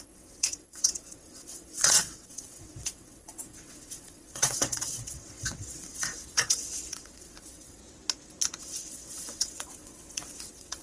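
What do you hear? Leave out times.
Scattered sharp metal clicks and light taps from hand work on two-stroke snowmobile pistons as the circlips and wrist pins are taken out, with the rustle of rubber gloves between them. A faint steady hum runs underneath.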